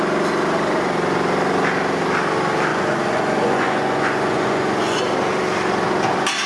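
A small engine or motor running steadily with an even, loud hum.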